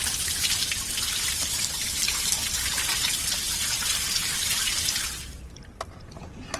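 Bathroom sink tap running, a steady stream of water splashing into the basin as hands are washed under it; the flow stops about five seconds in.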